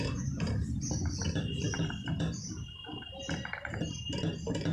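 Stirring rod tapping and scraping against the side of a glass beaker as a thick, milky castor-oil mixture for Turkey Red Oil is stirred: light, irregular clicks and knocks.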